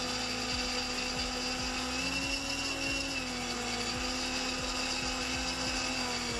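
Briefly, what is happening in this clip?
Hovercraft's ducted fan and motor running steadily with a whine.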